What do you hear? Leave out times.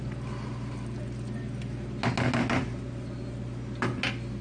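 Steady low electrical hum in a kitchen, with a spoon knocking against a metal skillet of simmering mac and cheese.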